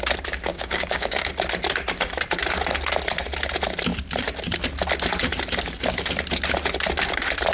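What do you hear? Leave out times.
Fast continuous typing on a Cox Endeavour electro-capacitive tenkeyless keyboard, its keystrokes muted and dull.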